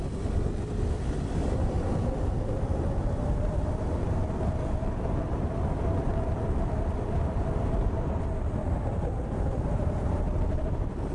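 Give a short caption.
Honda Grom (MSX125) 125 cc single-cylinder motorcycle ridden on knobby block tyres, picked up by a low-mounted camera. Heavy wind and road rumble lies under a faint engine note that rises and falls several times as the speed changes.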